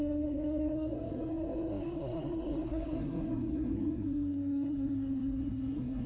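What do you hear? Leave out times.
2016 BMW S1000RR's inline-four engine through its stock exhaust, heard from the rider's seat while riding, its pitch slowly falling and rising several times as the throttle changes, over a low wind rush.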